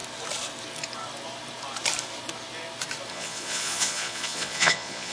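A handful of light clicks and knocks on a hard food bowl as a savannah monitor feeds on hard-boiled eggs from it; the loudest knock comes near the end.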